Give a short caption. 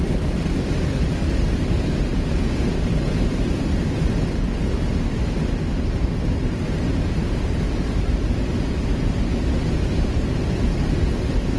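1967 Ford Mustang's 200 cubic-inch inline six, its Holley 1940 one-barrel carburettor freshly rebuilt, running at a steady cruise, heard from inside the cabin with tyre and road noise. A continuous, even rumble, strongest at the low end.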